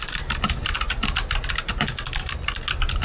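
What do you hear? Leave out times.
Continuous fast typing on a Rakk Lam-Ang Pro mechanical keyboard fitted with Kailh Box White clicky switches.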